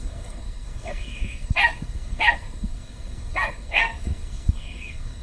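Small dog barking in about five short barks, agitated and angry at a hamster, with soft thumps from its paws on the blanket between barks.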